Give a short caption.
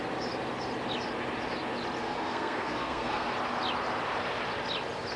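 Deutz-Fahr Power Liner Climber combine harvester running steadily while harvesting, a low engine hum and machinery clatter.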